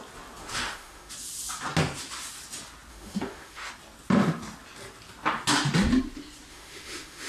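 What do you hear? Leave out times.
Hard plastic blender jars being handled on a Vitamix blender base: a scattered series of short knocks and clunks as one container is lifted off and a Blendtec jar is set in its place.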